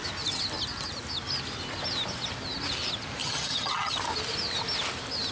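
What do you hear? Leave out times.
A brood of young chicks peeping steadily in a dense, high-pitched chatter. A handful of louder single calls stand out at irregular moments.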